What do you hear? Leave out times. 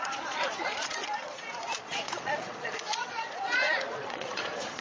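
Overlapping voices of players and spectators calling out around a futsal court.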